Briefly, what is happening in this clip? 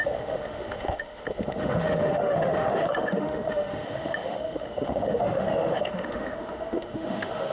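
Scuba diver breathing through a regulator, heard underwater.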